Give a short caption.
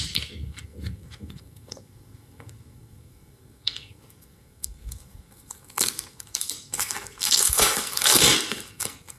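Soft slime mixed with clay being stretched and pulled apart by hand, giving sticky crackling and tearing sounds. A few light clicks come first.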